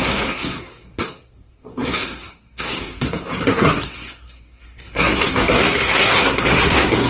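Plastic mailer bag rustling and crinkling as a hand rummages inside it. It comes in several short bursts, then runs on without a break for the last two seconds or so.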